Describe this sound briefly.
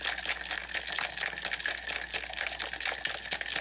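Ice cubes rattling and clattering inside a stainless steel cobbler cocktail shaker shaken hard and fast, a dense unbroken run of clinks as the drink is chilled and mixed.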